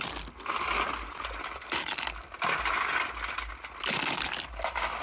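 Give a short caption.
Snails being washed by hand in water: water sloshing and splashing.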